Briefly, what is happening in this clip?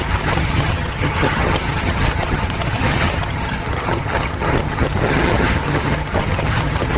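Steady wind rushing over a bike-mounted camera's microphone on a fast road ride, with low rumble from the road.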